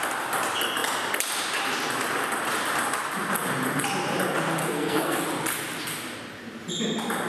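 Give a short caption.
Table tennis ball clicking against paddles and the table in repeated rallies, with people talking in the background.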